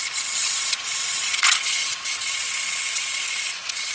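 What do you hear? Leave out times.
A plastic tail-light lens being sanded by hand with a sanding pad: faint, intermittent rubbing and scratching strokes with small clicks.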